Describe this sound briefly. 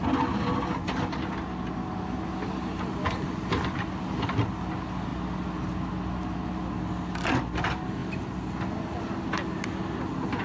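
JCB 3DX backhoe loader's diesel engine running steadily under load as the backhoe works, with intermittent sharp clanks and scrapes from the steel bucket and arm.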